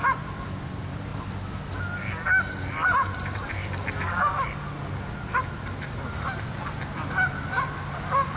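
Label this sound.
goose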